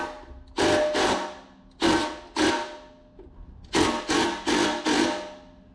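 Kobalt cordless impact wrench hammering the strut's top nut tight in about ten short bursts with pauses between, running the nut down onto the strut top mount.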